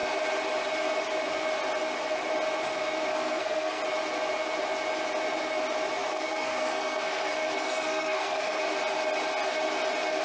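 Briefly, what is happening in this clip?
Sieg SC4 benchtop lathe running with its power feed engaged: a steady, unchanging motor and gear whine.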